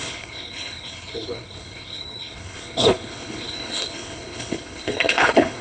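Crickets chirping steadily, a thin high-pitched trill, with one sharp knock about three seconds in and a quick cluster of sharp clicks or knocks near the end.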